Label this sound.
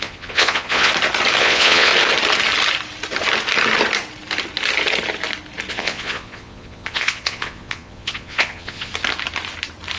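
plastic bag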